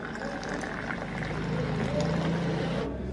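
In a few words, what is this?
pouring tea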